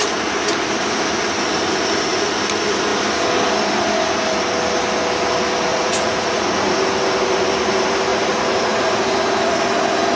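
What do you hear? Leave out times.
Bullard Cutmaster 42 vertical turret lathe running.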